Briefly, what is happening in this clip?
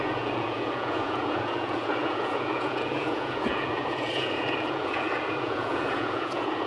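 Steady mechanical background drone, with a few faint clicks of plastic toner-cartridge parts being handled.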